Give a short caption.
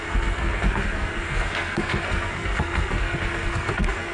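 Scattered clicks of a computer mouse and keyboard over a steady electrical hum.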